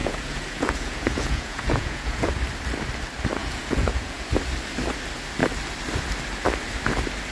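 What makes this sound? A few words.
footsteps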